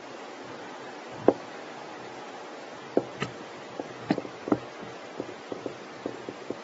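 Small mouth clicks from a baby macaque suckling at its mother's nipple: one about a second in, then a run of them, a few a second, from about two and a half seconds in, over a faint steady hiss.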